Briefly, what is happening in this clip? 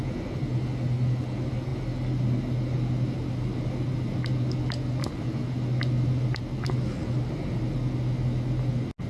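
Steady low electrical hum from running equipment.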